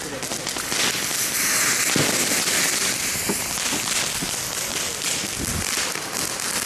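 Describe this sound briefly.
Fuses of small Nico Supreme Double Shot firework tubes hissing and crackling as they burn down, with many small pops.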